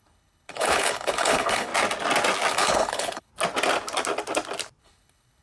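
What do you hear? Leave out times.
Hands handling a figure's clear plastic blister tray and paper instruction sheet.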